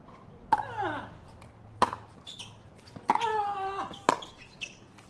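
Pickleball rally: hard paddles popping against the plastic ball about once a second, with sharp high squeals of court shoes between hits, one sliding down in pitch.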